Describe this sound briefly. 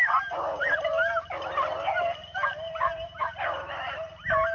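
A pack of rabbit hounds baying, a dense run of overlapping howls and barks that breaks out suddenly and keeps going. The dogs are running a rabbit's trail.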